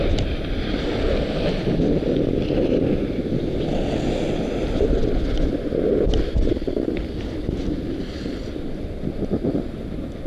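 Snowboard sliding and carving over packed, chopped-up snow, a continuous scraping hiss mixed with wind on the microphone. A couple of sharp knocks come about six and a half seconds in.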